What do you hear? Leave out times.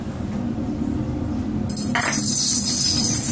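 A couple of light knocks.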